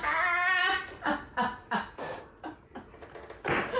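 A woman laughing hard: a long, high, wavering squeal of laughter, then a few short breathy laughs that die away. Near the end comes a sudden sharp sound and a held voiced note.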